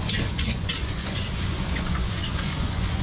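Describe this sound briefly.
Egg fried rice sizzling in a wok as it is stirred and scraped with a metal spatula, with frequent clinks and scrapes of metal on the wok over a steady frying hiss.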